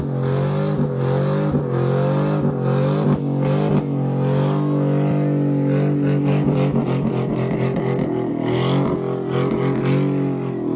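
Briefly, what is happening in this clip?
Pickup truck engine held at high revs as its rear wheels spin in mud under the load of a boat trailer.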